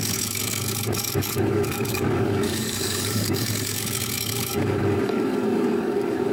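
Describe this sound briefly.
A wood lathe motor starts and runs with a steady hum while a turning tool cuts the face of a spinning glued-up ash, mahogany and walnut disc, giving an uneven scraping hiss with many short strokes.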